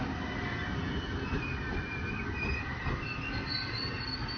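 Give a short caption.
Double-deck electric commuter train running along a station platform.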